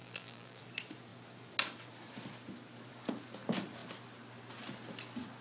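Scattered knocks, taps and soft thumps of a cat pouncing and scrambling about on carpet and a scratching post while playing with a feather toy, the sharpest click about one and a half seconds in and a burst of thumps a second or two later. A steady low hum runs underneath.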